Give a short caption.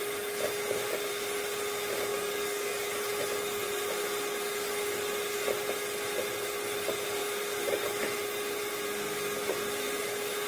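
Electric hand mixer with twin wire beaters running steadily in a plastic bowl, whipping cream that has thickened but not yet reached stiff peaks; its motor gives a constant hum that does not change in pitch.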